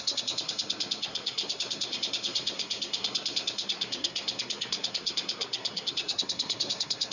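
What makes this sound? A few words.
animal call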